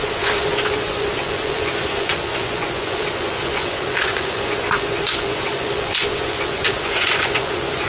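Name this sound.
rifle sight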